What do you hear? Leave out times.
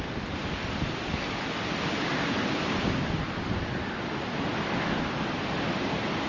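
Gale-force wind rushing through the trees and buffeting the microphone: a steady hiss with a low rumble that swells and eases with the gusts.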